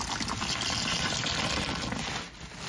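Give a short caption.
Large sponges soaked in foamy pine-cleaner water being squeezed by gloved hands: wet squelching and liquid gushing and dribbling back into the bucket in repeated swells.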